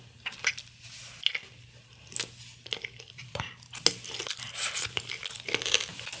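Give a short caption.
Close-miked mouth sounds of a person chewing crispy honey-glazed fried chicken: a steady run of small crackles and wet clicks.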